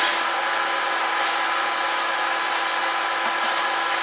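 Shop dust-collection system running and drawing air through a large flexible hose: a steady rushing hiss with a constant hum.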